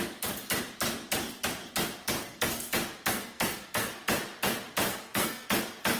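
A hammer repeatedly striking a small copper-wound microwave motor clamped in a steel bench vise, in even, rapid blows about three a second, to knock the stubborn copper winding out of its housing.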